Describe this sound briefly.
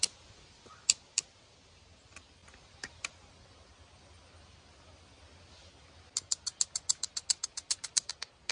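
Copper-tipped billet tapping the edge of a chert flake held in the hand, giving light, sharp stone clicks: percussion flaking to shape the thin back end of an end scraper. A few spaced taps come first.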